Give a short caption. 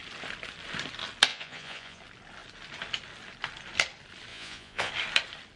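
Plastic cooking bag crinkling and rustling as a seafood boil of crab legs, crawfish, mussels and clams in garlic butter sauce is poured out onto a tray, with scattered sharp clicks and clacks.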